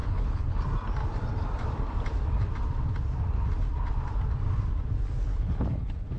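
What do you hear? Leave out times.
Wind buffeting the microphone of a camera riding on a moving bicycle, a loud, steady low rumble, with a few knocks from the ride over paving. Later on comes a quick run of light ticks.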